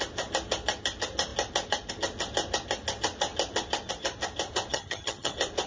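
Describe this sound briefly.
Cab noise of an ET22 electric freight locomotive under way.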